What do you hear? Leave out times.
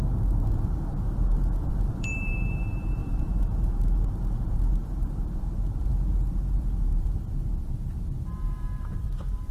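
Steady low rumble of road and engine noise picked up by a dashcam inside a moving car.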